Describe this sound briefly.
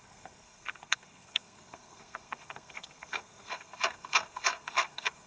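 Scattered sharp clicks and light scraping of fencing pliers and wire being worked at an electric fence charger's terminal, with a quicker run of clicks late on.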